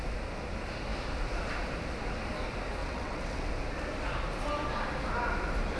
Siping Road Station, Shanghai - walking in the station
walking in the station, Siping Road station, To exit from the station platform to the upper, Binaural recording, Zoom H6+ Soundman OKM II
Yangpu, Shanghai, China, 23 November 2013